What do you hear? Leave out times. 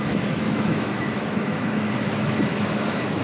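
Steady outdoor city background noise: a constant rumble of road traffic with a faint low hum.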